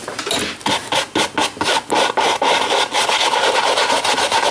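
An old paintbrush scrubbing paint onto textured cotton canvas in quick, repeated rubbing strokes, growing denser and louder about halfway through.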